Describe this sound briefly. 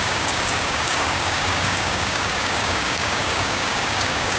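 Light rain falling steadily: an even hiss with scattered small drop ticks.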